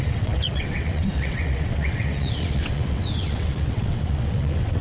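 Short high-pitched animal calls: a quick run of chirps, then two falling squeaks, over a steady low rumble.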